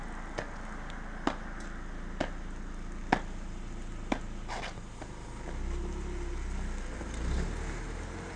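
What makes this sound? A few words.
car engine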